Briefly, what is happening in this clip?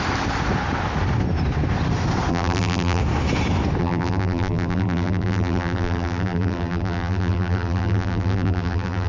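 City traffic heard from a car driving along an avenue: a steady low rumble of engine and road noise.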